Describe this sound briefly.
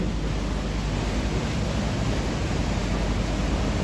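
A motor tour boat under way: a steady rushing noise of wind and water over a low, even hum of the engine.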